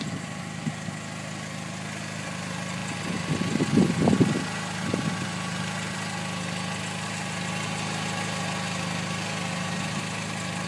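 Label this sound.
car engine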